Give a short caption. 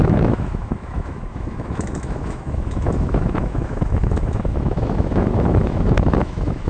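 Strong wind buffeting the microphone in gusts, a heavy low rumble that swells and eases.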